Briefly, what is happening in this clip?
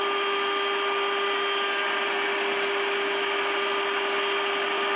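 4-axis CNC milling machine running a roughing pass on a block of wood: a steady spindle whine over the cutter's chewing noise and the rush of dust extraction at the cutter. A few of the steady tones step to a new pitch now and then as the toolpath moves on.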